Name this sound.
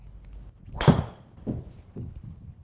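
golf club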